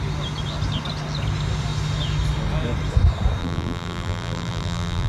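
Electric ducted fan of a 12-blade RC jet whining as it flies by, a thin steady high tone that grows stronger near the end as the plane comes closer. Low wind rumble on the microphone runs underneath, with a thump about three seconds in.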